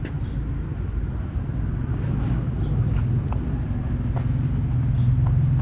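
A steady low engine hum that grows a little louder partway through, with faint bird chirps now and then.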